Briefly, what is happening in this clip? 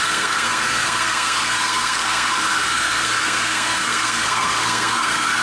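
Automatic dish-head polishing machine grinding a rotating stainless steel dish head, its motor-driven abrasive head pressed on the metal and throwing sparks. It makes a steady grinding hiss with a faint constant whine.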